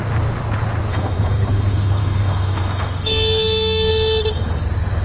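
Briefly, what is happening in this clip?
Honda CB500F's parallel-twin engine running steadily under riding, with road and wind noise.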